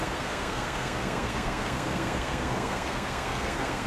Piazza Castegnate, Castellanza VA, Italy - The Olona river in front of the library in Castellanza (VA)
Recorded with the XY capsule (120°) of my Zoom H6, from the river bank.
7 January 2020